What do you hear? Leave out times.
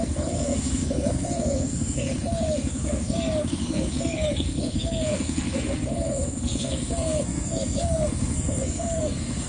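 Dove cooing.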